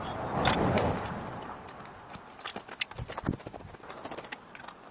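Footsteps on gravel: a series of short irregular taps, with rustling and one sharp knock in the first second or so.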